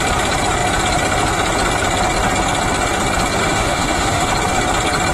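Massey Ferguson 1035 DI tractor's three-cylinder diesel engine running steadily.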